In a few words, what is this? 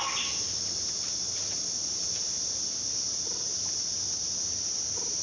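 animal calls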